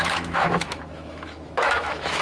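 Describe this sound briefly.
Camping gear being packed by hand: a run of sharp metal clanks and knocks as the panels of a stainless steel folding fire pit are taken apart and folded together, and crinkling of a kraft-paper bag of kindling.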